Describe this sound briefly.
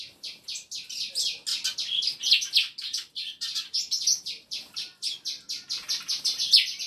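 A flock of small caged songbirds in an aviary chirping and twittering together, a dense, unbroken chorus of rapid high chirps.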